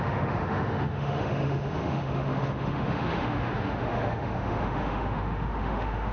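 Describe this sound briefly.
Cat 140M Series 2 motor grader's diesel engine running steadily as the grader works dirt, mixed with road traffic passing.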